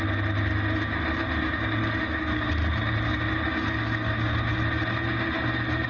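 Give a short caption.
Engine of a small red recreational vehicle running under way through deep snow, its pitch rising and falling several times as the throttle changes.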